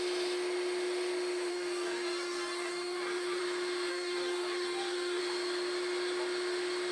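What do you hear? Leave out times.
An electric motor of the air-conditioner servicing equipment running steadily, one high hum over a hissing rush.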